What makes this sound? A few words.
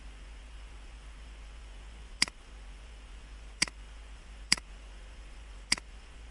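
computer mouse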